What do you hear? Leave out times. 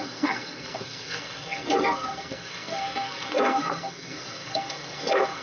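Goat head and trotter pieces being stirred and sautéed in hot oil in an aluminium pressure cooker.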